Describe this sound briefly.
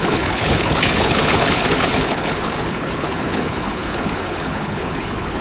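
Heavy rain pouring steadily during a thunderstorm.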